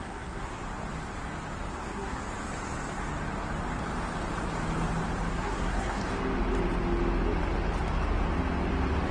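A bus's engine running as it draws near, growing steadily louder over a constant hiss of heavy rain and wet road noise.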